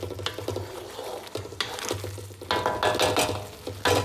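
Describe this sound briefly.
A spatula stirring and scraping thick meat sauce with sliced sausage around a wide pan.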